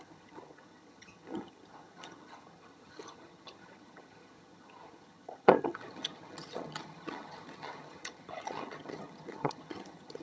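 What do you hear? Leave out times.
Close-miked chewing and mouth sounds of a person eating cucumber and rice by hand: scattered wet smacks and small clicks.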